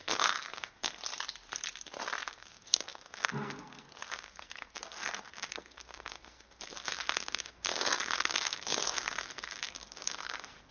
Seraing, Belgium - Dead painting
Into a huge abandoned factory, the floor tile is coated with dead painting, coming from the walls and the ceiling. It makes a lot of scales. I'm walking on it.